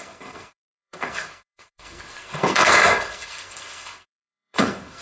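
Handling noises of woodwork: short knocks and scrapes as a wooden cleat is held against the plywood deck edge and spring clamps are picked up and fitted. The loudest is a noisy scrape lasting under a second, about two and a half seconds in.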